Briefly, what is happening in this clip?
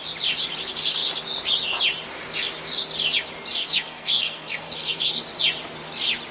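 Small birds chirping rapidly and continuously, many short high chirps overlapping, with a faint steady low hum underneath.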